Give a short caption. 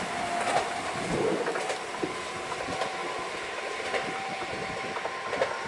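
JR 211-series six-car electric train passing close by while accelerating, its motor cars' traction motors growling and its wheels clattering over the rail joints.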